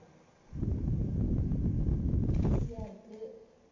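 Air from a rechargeable table fan buffeting the microphone: a loud rumbling gust that starts about a second in and lasts about two seconds.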